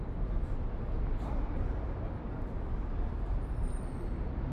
Brussels, Palais de Justice / Courthouse.